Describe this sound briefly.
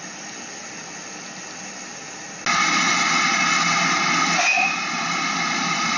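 Steam hissing loudly from a GWR Large Prairie tank locomotive standing at a platform, typical of its safety valves blowing off.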